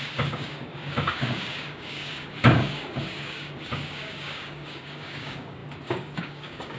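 Whiteboard writing being wiped off, a series of rubbing strokes across the board surface, with a single knock against the board about two and a half seconds in.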